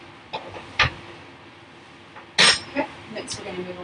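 A few sharp clinks and knocks of small hard objects being handled and set down, the loudest a bright clink a little past halfway.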